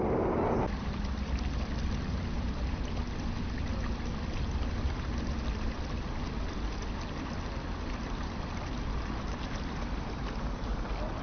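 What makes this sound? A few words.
underground train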